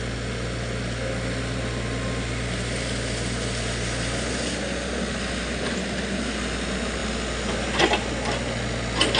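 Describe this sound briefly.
Sany SY55C mini excavator's diesel engine running steadily as it digs, with a few short sharp knocks scattered through.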